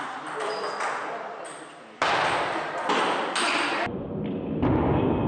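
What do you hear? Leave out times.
Table tennis rally: the celluloid ball pinging off rubber bats and the table, with voices in the hall. The sound jumps abruptly in level a few times.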